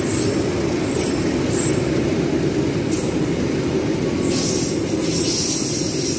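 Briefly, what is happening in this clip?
A diesel locomotive and its passenger coaches running past along a station platform.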